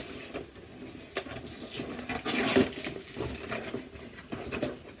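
Cardboard shipping box being handled and opened: scattered scraping, rustling and light taps, with one sharp click near the middle.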